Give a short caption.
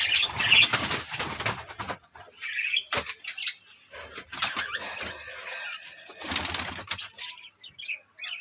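Doves flapping their wings.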